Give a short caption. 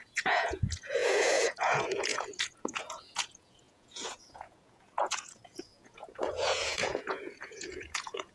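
Close-up mouth sounds of eating instant noodles: slurping and wet chewing.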